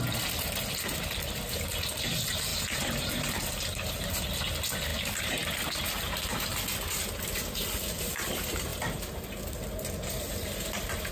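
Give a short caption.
Eggs cracked one after another into a hot oiled carbon-steel wok on a gas wok burner and frying, with sharp taps of shells and clinks of metal bowls.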